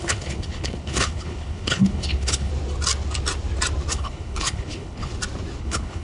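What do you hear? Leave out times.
Knife cutting and scraping a firm king bolete (porcini).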